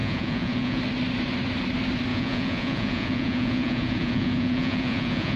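Heavy rain on a car's roof and windscreen, heard from inside the cabin as a steady hiss over a constant low hum from the car.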